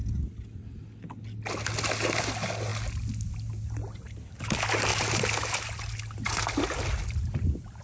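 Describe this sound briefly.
A hooked fish thrashing at the water's surface, splashing in several bursts, over a steady low hum.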